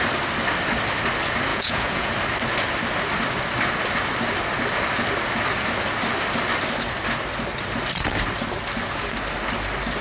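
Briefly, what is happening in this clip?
Wooden casting mold being opened and handled.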